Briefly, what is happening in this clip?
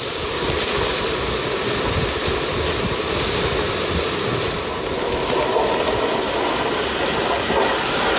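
Alcohol-fired Gauge 1 live steam model of a JNR C57 locomotive hissing steam steadily.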